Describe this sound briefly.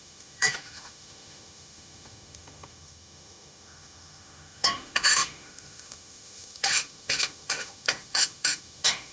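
Metal spoon scraping and clinking against a stainless steel frying pan in two short runs, scooping out butter-braised onions and herbs.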